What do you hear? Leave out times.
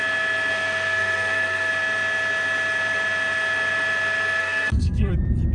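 Helicopter turbine engine whine over a steady hiss, with several fixed high pitches that hold unchanged throughout.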